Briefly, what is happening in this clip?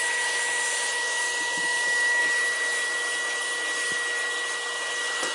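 Vacuum cleaner running with a steady high motor whine while its narrow nozzle sucks dust off plastic panels and grilles.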